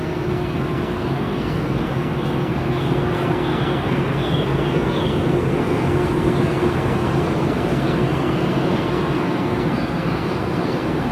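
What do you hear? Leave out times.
Railroad diesel engine running steadily, a constant low drone without change in level.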